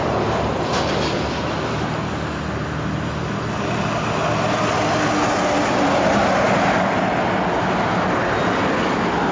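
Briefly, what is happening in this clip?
Heavy diesel trucks hauling loaded grain trailers, their engines pulling under load with tyre and road noise.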